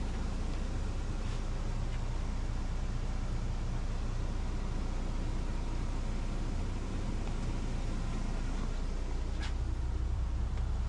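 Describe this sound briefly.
Cummins X15 diesel engine of a semi truck idling steadily, heard from inside the cab, with a couple of faint clicks.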